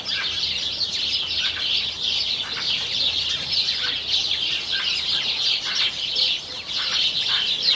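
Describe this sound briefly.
A dense, continuous high chirping of many small birds, with Marans chickens clucking now and then under it.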